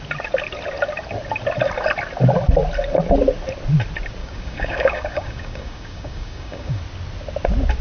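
Muffled sloshing and gurgling of pool water heard underwater at the bottom of a swimming pool, stirred by a person wading. A few dull knocks come about three seconds in.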